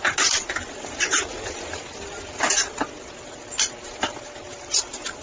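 Scattered light clicks and taps of hands and a utensil working raw chicken pieces in a ceramic bowl, irregular, the loudest about half a second in.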